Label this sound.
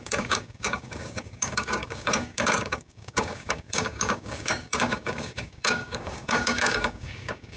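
brake linkage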